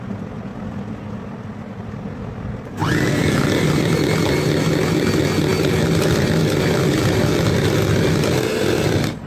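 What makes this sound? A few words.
hand mixer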